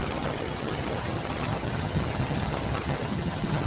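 Steady rain falling on a tiled courtyard, an even hiss, with some soft low thumps in the second half.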